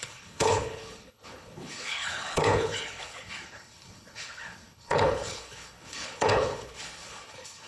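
Cleaver chopping bone-in cooked chicken on a thick wooden chopping block: four heavy chops, irregularly spaced a second or more apart, each fading quickly.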